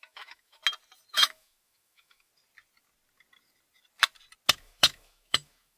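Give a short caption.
Sheet-metal parts of a vintage Louxor Supra bicycle lantern clinking lightly as they are fitted together during reassembly.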